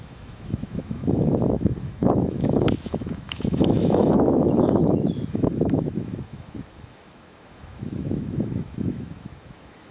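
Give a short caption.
Wind buffeting the microphone in uneven gusts of low rumbling noise.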